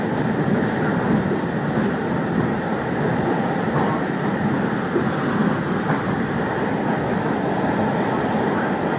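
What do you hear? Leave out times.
Steady running noise of a train moving along the track, heard from inside at the front of the train.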